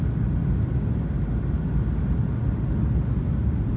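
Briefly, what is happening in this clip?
Steady cabin noise of a Boeing 737-900ER in flight, heard at a window seat behind the wing: a low rumble of the CFM56 engines and rushing airflow.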